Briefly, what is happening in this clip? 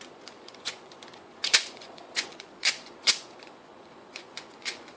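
A 3x3 speedcube's layers being turned by hand during a solve: irregular sharp clicks and clacks in quick clusters, with short pauses between the clusters.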